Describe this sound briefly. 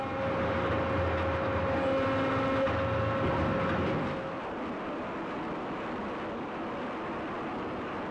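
Engine-room machinery of a 140-foot Bay-class icebreaking tug running: a steady mechanical hum with several high, steady whining tones.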